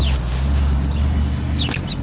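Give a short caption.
Birds chirping in the background while a wrench works on the water pump bolts.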